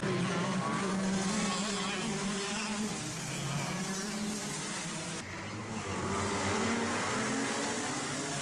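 Several racing kart engines running at high revs as the karts pass through a corner, pitch rising and falling as they lift off and accelerate.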